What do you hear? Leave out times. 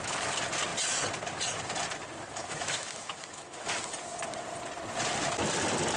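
Car driving on a gravel road, heard from inside the cabin: steady tyre and road noise with many small clicks and rattles.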